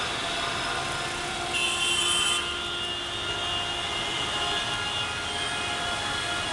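Engine drone and road noise heard from inside a moving vehicle in traffic, steady throughout. A brief high-pitched hiss or squeal comes about one and a half seconds in.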